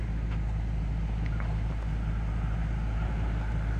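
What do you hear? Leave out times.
Steady low hum of construction machinery engines running at the site, with a few faint clicks.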